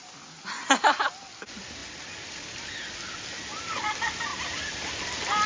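Heavy rain falling on a flooded street, a steady even noise that grows louder over the last few seconds. About half a second in comes a short, high, wavering cry from a person.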